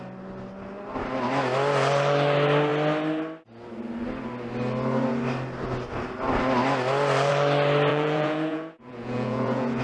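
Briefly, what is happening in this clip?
2022 Porsche 718 Cayman GT4 RS's naturally aspirated 4.0-litre flat-six at high revs.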